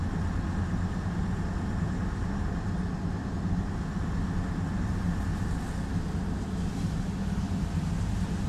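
Leyland PD2 double-decker bus under way, its six-cylinder Leyland O.600 diesel engine running steadily, a constant low drone heard from inside the upper deck.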